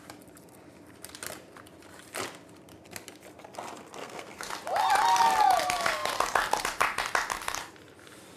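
Crinkling with many small clicks, faint at first and loudest for about three seconds from around four and a half seconds in, with a short squeak that rises and falls.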